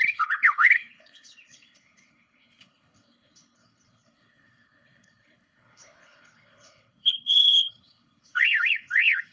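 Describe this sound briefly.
White-rumped shama (murai batu) singing.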